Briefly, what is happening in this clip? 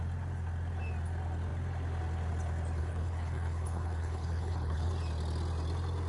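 Heavy diesel engine running steadily at low revs.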